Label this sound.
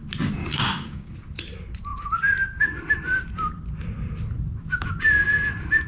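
whistling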